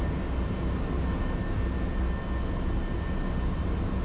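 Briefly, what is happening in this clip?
Steady rumble of a moving transit bus heard from inside the cabin: engine and road noise, with a faint steady hum over it.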